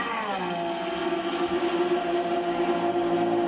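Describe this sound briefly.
Racing car engine at high revs.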